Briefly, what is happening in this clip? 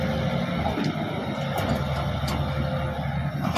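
Diesel engine of a Hitachi 200 crawler excavator running steadily. The steel tracks and undercarriage clank and squeak as the machine moves through mud.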